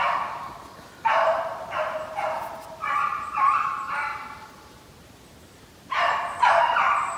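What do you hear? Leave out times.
Beagles baying as they run a snowshoe hare track: drawn-out bawling cries with several voices overlapping.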